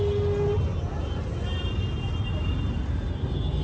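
Busy street traffic: a steady low rumble of engines, with a vehicle horn held for under a second at the start and crowd voices in the background.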